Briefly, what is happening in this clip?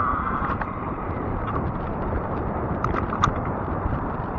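Steady wind and tyre rumble from a fat-tire e-bike riding along a paved path.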